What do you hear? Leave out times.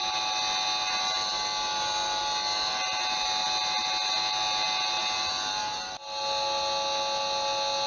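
Esmog Spion EMF meter's speaker giving a steady electric buzz of many stacked tones, its audible signal for the electric field it is picking up from the mesh-shielded monitor.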